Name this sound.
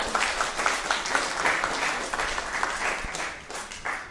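applause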